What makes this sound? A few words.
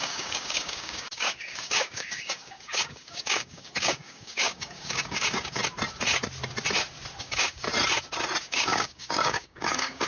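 hand tool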